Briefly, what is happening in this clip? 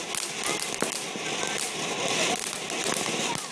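Ground fountain firework spraying sparks: a steady hiss broken by many sharp, irregular crackling pops.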